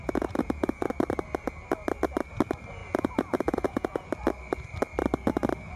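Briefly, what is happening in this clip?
Fireworks display in a dense barrage.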